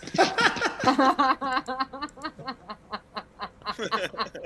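A person laughing in a long run of short pitched pulses, about four or five a second, fading out near the end.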